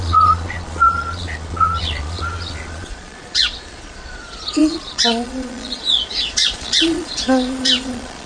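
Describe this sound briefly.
Whistling.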